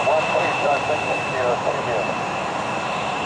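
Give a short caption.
Turbofan engines of a Fuji Dream Airlines Embraer regional jet whining steadily at taxi power.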